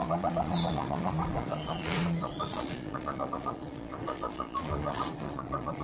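Rapid clucking chatter, many short pulses a second coming in runs, with a few sharp high chirps over a steady low hum.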